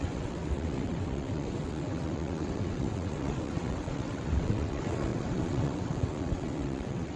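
Small waves of a calm sea washing against a rocky shore in a steady surf wash, with a couple of brief low surges about halfway through and near the end.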